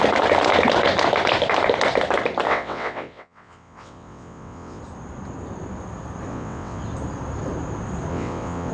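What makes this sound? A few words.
applause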